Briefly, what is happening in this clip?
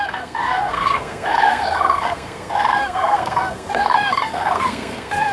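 A flock of common cranes calling in flight.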